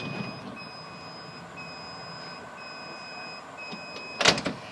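VW T5 California's electric sliding door closing under power, its warning beeper sounding a repeated high beep about once a second while the door moves. The door shuts with a loud thud as it latches about four seconds in.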